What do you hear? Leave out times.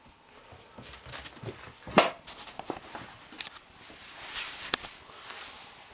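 Scattered light thumps, taps and fabric rustling from a kitten at play on a carpeted floor and a handheld camera being moved.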